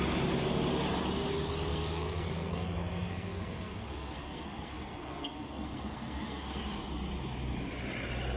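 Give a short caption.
Road traffic passing close by: cars and heavy trucks drive past one after another. The low rumble swells and fades with each vehicle, with a high whine and engine tones that rise and fall.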